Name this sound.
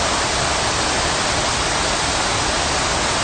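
waterfall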